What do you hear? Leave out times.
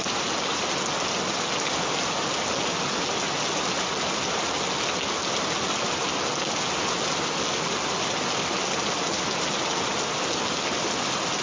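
Steady rain falling, an even hiss with now and then a single drop tick.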